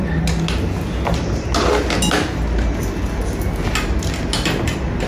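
Light, irregular clicks and clinks of small hard objects being handled, the sharpest about two seconds in, over a low room hum.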